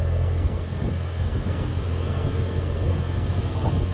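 Motorbike engine running steadily while riding along a road, heard from the rider's seat, with a constant low hum and road or wind noise over it.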